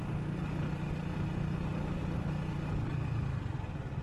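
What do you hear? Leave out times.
Motorcycle engine running steadily on the move, picked up by a DJI Osmo Action 3's built-in microphone together with the surrounding road noise.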